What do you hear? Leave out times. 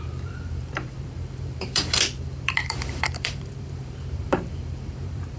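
Small clicks and taps of steel scissors and a metal lipstick tube being handled over a glass bowl.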